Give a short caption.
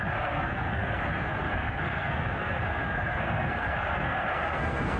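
Antonov An-124-100 Ruslan's four D-18T turbofan engines running at power, a steady jet roar with a high whine.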